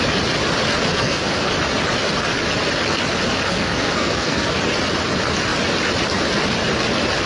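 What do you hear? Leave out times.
Steady gentle rain, an even hiss with no breaks or changes in level.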